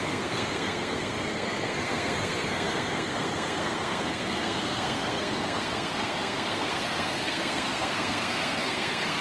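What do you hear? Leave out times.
Sea surf breaking and washing up a sandy beach: a steady rush of waves.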